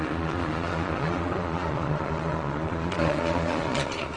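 Electric drives of level-crossing boom barriers humming steadily as the barrier arms rise, with a sharp knock near the end.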